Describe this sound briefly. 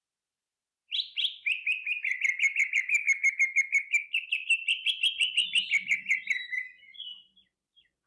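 Greater green leafbird (cucak ijo) singing. It gives long phrases of rapid trilled notes that waver up and down in pitch, alternating with shorter jumbled chattering phrases, with brief pauses between.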